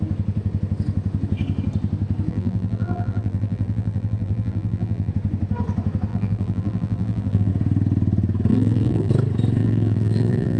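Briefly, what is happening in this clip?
A small motorcycle engine running steadily at low revs, a fast even putter that carries on without revving up or down.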